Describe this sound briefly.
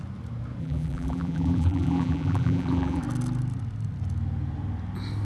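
A heavy truck's diesel engine running.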